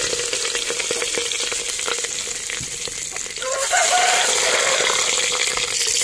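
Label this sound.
frying oil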